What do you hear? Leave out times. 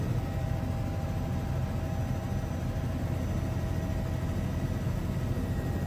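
Helicopter in flight heard from inside the cabin: a steady low drone of rotor and engine, with a few steady whining tones over it.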